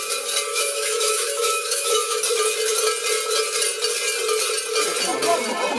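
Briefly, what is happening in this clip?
Many large bells worn on the belts of Liški pustje carnival maskers clanging continuously as they walk, a dense, steady jangle with a ringing tone underneath.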